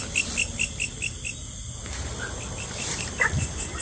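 A cricket chirping in a steady pulse, about four chirps a second, stops about one and a half seconds in. A short falling sound comes near the end.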